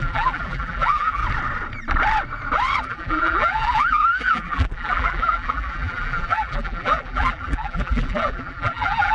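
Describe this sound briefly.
Arrma Big Rock RC monster truck driving on asphalt, heard from an on-board camera: its 2050kv brushless motor, run on a 6S lipo, whines and rises and falls in pitch with the throttle over a steady rumble of tyres and wind. Short knocks from bumps are scattered throughout.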